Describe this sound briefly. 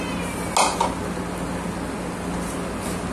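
Chopsticks and a bowl clinking as someone eats and sets the bowl down: a handful of sharp clinks.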